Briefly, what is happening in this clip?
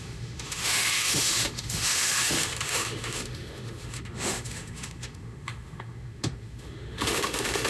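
Deco mesh rustling and rasping as it is handled and smoothed on a cutting mat, with scattered light clicks and taps.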